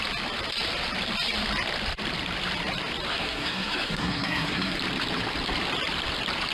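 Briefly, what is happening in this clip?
Shallow stream water trickling steadily, with a few faint clicks.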